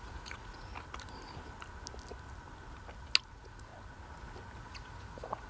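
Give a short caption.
Close-up mouth sounds of eating soft semolina porridge with cherries from a spoon.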